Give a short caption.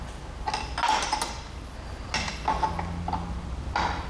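Wrench clinking and tapping against steel hydraulic hose fittings as they are snugged tight: a scatter of short, sharp metallic clinks.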